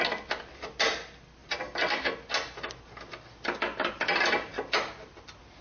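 Ratcheting wrench clicking in several quick bursts of strokes as a brake line fitting is tightened, the clicks stopping about four and a half seconds in.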